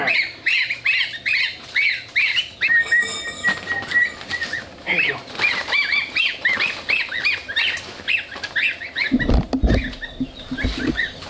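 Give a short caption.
Chorus of baby goslings and ducklings peeping: a dense, continuous run of quick, high chirps.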